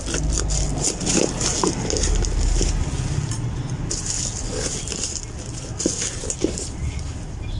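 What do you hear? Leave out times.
Plastic bubble wrap being handled and crinkled as a boxed ring-light kit is unwrapped.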